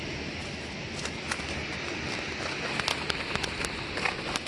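Black plastic bag crinkling and crackling in irregular sharp clicks as it is shaken out to empty the fish, over a steady low rumble of wind on the microphone.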